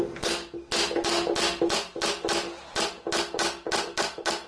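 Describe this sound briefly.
A few wooden mallet knocks on pine pallet slats.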